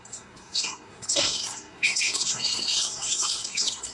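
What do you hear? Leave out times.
Kitchen tap water running and splashing in the sink, on and off in irregular spurts, as hands rinse something in a bowl under it.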